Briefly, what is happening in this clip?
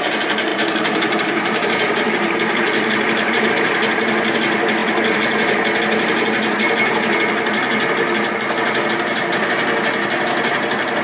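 A 1917 Avey drill press running under power from its electric motor and belt-and-pulley drive: a steady mechanical whir with a fast, continuous clatter.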